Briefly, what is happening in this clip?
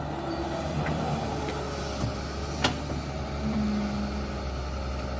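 Doosan wheeled excavator's diesel engine running steadily under hydraulic load while it digs and loads soil. Several sharp knocks are scattered through it, from the bucket and boom working.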